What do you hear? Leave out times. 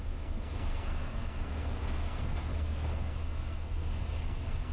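Steady heavy rumble of a bus's diesel engine with road and cabin noise, heard from inside the moving bus, the engine note drifting slowly up and down.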